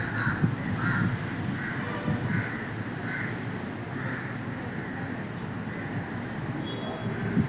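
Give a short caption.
Crows cawing in several short runs of harsh, repeated calls through the whole stretch, over a steady low background rumble.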